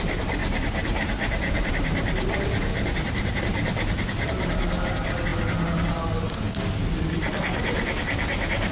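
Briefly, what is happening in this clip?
Pencil scratching rapidly back and forth on paper in two long runs of quick strokes, with a short pause between them.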